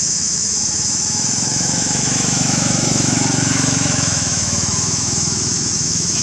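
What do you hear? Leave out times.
Steady outdoor background: a constant high hiss with a low hum like distant traffic underneath.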